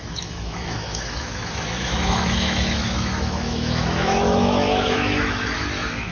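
A motor vehicle passing close by on the street, its engine note rising in pitch as it accelerates, swelling over a few seconds and fading near the end.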